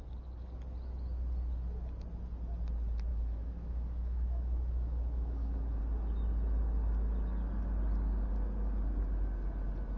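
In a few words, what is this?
vehicle engine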